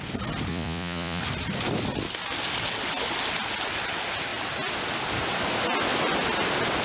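Surf washing in and a dog splashing as it runs through the shallow water.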